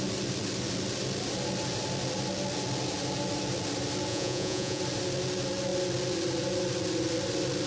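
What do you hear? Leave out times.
A harsh, distorted noise drone from a grindcore record.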